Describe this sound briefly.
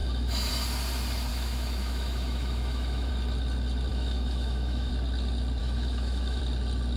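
Engine of a truck-mounted borewell drilling rig running steadily under load while the bore is flushed, water and cuttings gushing out.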